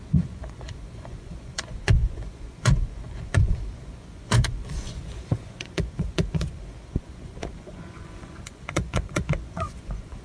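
Steering-wheel gearshift paddles clicking as they are pulled and released: a string of sharp plastic clicks at irregular intervals, the loudest in the first half.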